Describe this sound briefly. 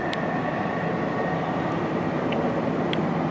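Distant electric multiple unit approaching along the main line.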